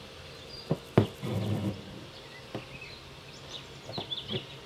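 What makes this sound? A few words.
thread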